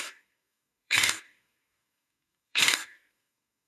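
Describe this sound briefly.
Three airsoft rifle shots, each a sharp crack with a brief ringing tail.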